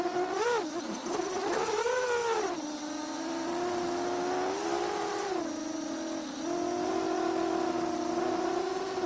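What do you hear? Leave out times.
Shendrones Squirt V2 FPV quadcopter's motors and propellers whining in flight. The pitch rises and falls in quick swoops as the throttle is worked, a throttle the pilot found very sensitive.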